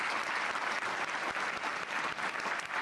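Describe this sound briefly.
Audience applauding: loud, dense clapping from a large crowd.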